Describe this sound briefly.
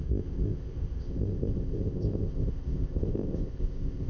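Wind buffeting the camera's microphone: a loud, steady low rumble.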